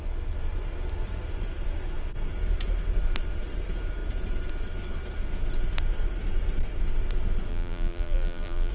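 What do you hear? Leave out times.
Low, steady rumble of a double-decker bus in motion, heard from its upper deck, swelling and easing as it drives, with occasional light clicks and rattles.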